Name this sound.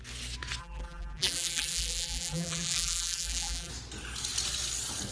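faucet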